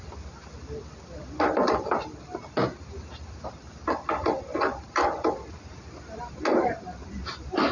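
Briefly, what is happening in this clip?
Hammer striking and prying at the slats of a wooden shipping crate: irregular sharp knocks of metal on wood, some in quick clusters.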